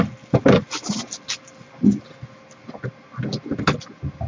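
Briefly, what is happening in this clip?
Hands handling a cardboard trading-card hobby box and the sealed packs inside it on a tabletop: irregular taps, knocks and slides of cardboard and packs, with brief rustling.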